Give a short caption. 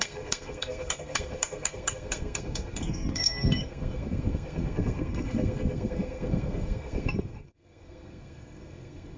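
Quick series of light metal-on-metal hammer taps on a steel rod that drives a used HSS lathe-tool cutter through an aluminium tube, cutting rifling grooves, over a steady low rumble.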